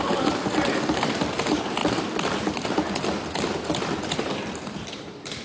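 Many members of parliament thumping their desks in applause: a dense, continuous patter of hand blows on the benches that thins out near the end.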